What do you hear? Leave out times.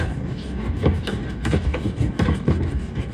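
A coin scratching the coating off a paper scratch-off lottery ticket in quick, repeated scraping strokes.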